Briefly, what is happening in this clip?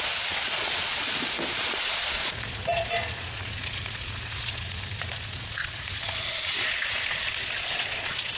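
Sausage, onion, green pepper and hash browns sizzling in a cast-iron skillet, with a wooden spatula scraping and clicking in the pan as they are stirred.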